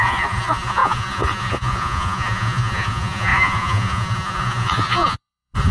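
A plastic wiffleball bat strikes a wiffle ball once, a sharp crack about four and a half seconds in and the loudest sound here. Faint calls are heard in the background before it.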